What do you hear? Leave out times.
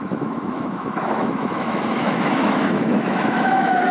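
Siemens electric multiple unit local train passing close by.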